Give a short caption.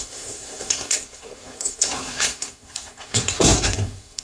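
Kitchen handling noises as a plastic pot of natural yogurt is opened and spooned into a glass mixing bowl: irregular clicks, knocks and rustles.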